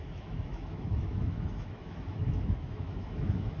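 Low, uneven outdoor rumble with no clear pitch, swelling a few times.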